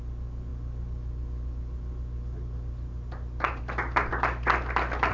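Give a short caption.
Steady low room hum.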